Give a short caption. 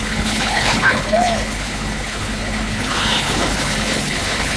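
Steady low hum of supermarket refrigeration and ventilation.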